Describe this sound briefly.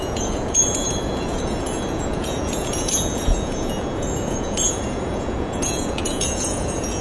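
Metal chimes tinkling over a steady low rush.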